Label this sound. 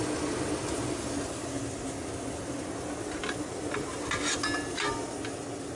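frying pan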